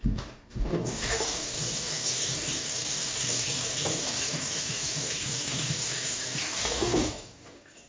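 Kitchen sink tap running steadily into the sink for about six seconds, starting about half a second in and shut off near the end.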